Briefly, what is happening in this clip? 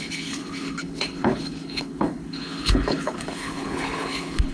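Hand-pushed V tool cutting into a wood carving, scraping softly as it slices small chips.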